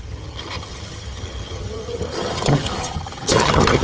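Handling noise: irregular rubbing and scraping on the microphone as the phone is moved about, quiet at first and loud from about two-thirds of the way in.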